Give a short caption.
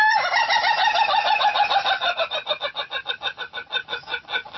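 A rooster crowing.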